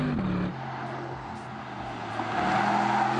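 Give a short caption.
Porsche Panamera Turbo S's twin-turbo 4.0-litre V8 running on track.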